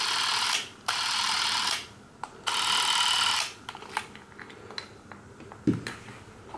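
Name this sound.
movie camera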